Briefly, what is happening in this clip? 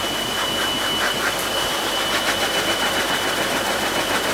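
High-velocity pet force dryer running steadily: a rush of air with a constant high whine.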